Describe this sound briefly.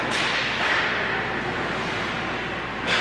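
Ice hockey play on the rink: four sharp scraping strikes, from skate blades and sticks on the ice, each trailing off in a fading hiss over steady arena hum.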